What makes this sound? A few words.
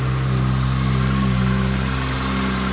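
car engine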